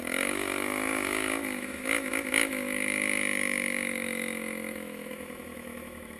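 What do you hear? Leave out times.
Dirt bike engine revving up and down as the bike is ridden over a rough dirt trail.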